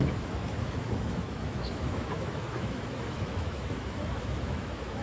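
Heavy rain and rushing floodwater from a flash flood: a steady, loud, even rush of water noise that cuts in abruptly just after the start.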